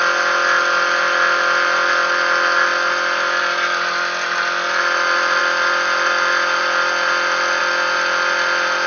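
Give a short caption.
Milling machine running with a steady whine made of many even tones as an end mill skims the top edge of a plate clamped to an angle plate.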